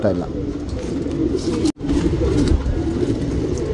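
Domestic pigeons cooing in the background over a low rumble; the sound breaks off for an instant about two seconds in.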